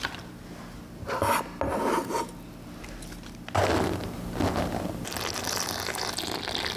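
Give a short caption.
Kitchen handling noises.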